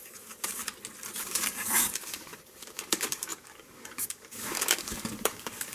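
Rustling and crackling of corrugated cardboard liner and brown paper packaging as hands dig through a produce box, in many small irregular clicks. It grows louder and busier near the end.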